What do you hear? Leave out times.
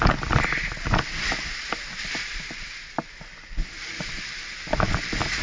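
Wind buffeting the action camera's microphone in gusts, with the nylon paraglider wing's fabric rustling and flapping as it fills and rises overhead.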